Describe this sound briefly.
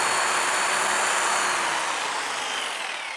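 A jigsaw cuts through plastic interlocking garage floor tiles clamped to a board.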